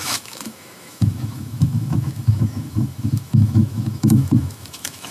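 Fingers and nails rubbing, tapping and picking at card stock on a cutting mat, working at the backing of double-sided tape strips. A short, sharper scrape comes near the end.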